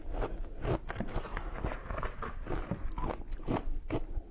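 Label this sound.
ice chewing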